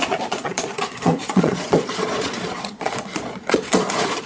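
Corrugated cardboard box being closed and moved on a wooden table: flaps rustling, with scattered light knocks and taps and a louder knock near the end.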